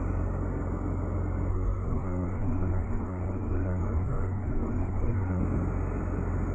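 A vessel's engine running steadily while under way, a low drone with a steady hiss over it.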